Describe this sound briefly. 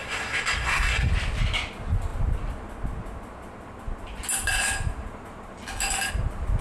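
Ice being scooped from an insulated cooler bag and dropped into drinking glasses: four short, ringing clinks against the glass, with dull knocking and rattling of the ice and bag in between.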